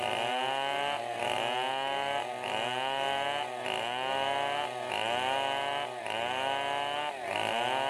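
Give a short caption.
Two-stroke chainsaws, including a STIHL 070, running under load while ripping a timber into lumber.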